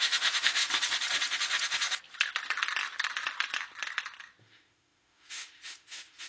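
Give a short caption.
An aerosol spray-paint can shaken hard.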